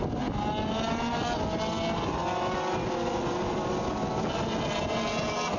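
A pack of racing engines running together as the field circulates behind a pace car, several engine notes overlapping and shifting in pitch.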